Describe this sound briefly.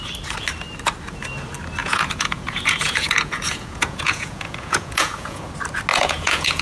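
Hard plastic toys clicking and clattering in irregular knocks as a toy excavator's plastic bucket scoops them up and tips them into a plastic toy dump truck.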